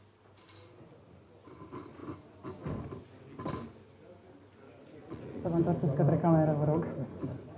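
A few faint, separate clinks of draw-ball capsules knocking against a glass draw bowl as the bowl is lifted and carried, in the first half. A faint voice, away from the microphone, is heard in the last couple of seconds.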